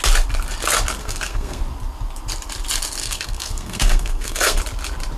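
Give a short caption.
Foil trading-card packs being torn open and their wrappers crinkled by hand: faint, irregular crackles and rustles.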